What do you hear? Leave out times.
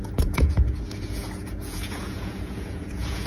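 A small heart-shaped ornament being nudged and slid about on a fabric sofa during a rabbit's play, with faint rubbing and a few soft knocks and clicks.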